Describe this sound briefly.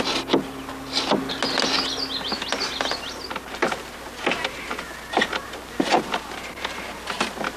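Wooden slats of a canoe frame clicking and knocking irregularly as hands handle and press them into place, over a faint steady low hum.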